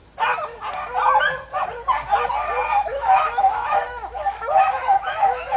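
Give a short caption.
A pack of beagles baying and yelping, many short overlapping calls following one another without a break.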